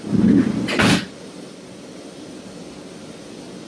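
A wooden desk drawer sliding and knocking once against its stop, a sharp knock about a second in.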